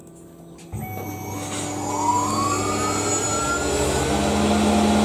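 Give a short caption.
A CNC milling machine starting a profiling cut.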